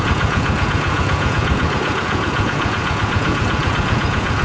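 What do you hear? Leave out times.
Kubota EA-series single-cylinder diesel engine running steadily at constant speed, driving a water pump.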